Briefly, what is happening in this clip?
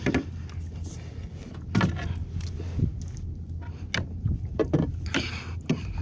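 Irregular knocks, clatters and rattles of fishing rods and gear handled on a plastic sit-on-top kayak, over a steady low rush of wind and water.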